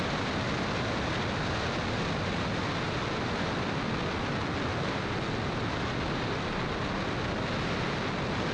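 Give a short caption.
Wind rushing over a camera microphone mounted on the front of a moving Toyota MR2 mk2, mixed with tyre and road noise.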